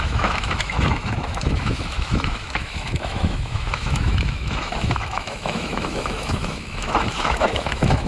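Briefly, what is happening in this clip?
Bicycle ridden fast over a rough dirt track: tyres rolling over the ground with a steady low rumble, and frequent knocks and rattles as the bike jolts over bumps.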